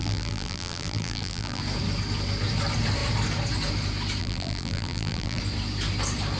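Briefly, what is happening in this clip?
Aquarium water circulation running: a steady trickle and splash of moving water over an even, low hum.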